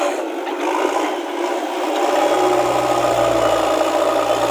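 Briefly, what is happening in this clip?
JCB 3DX backhoe loader's diesel engine working under load, its pitch rising and falling as the loader bucket scoops soil and dumps it into a tipper truck's steel bed.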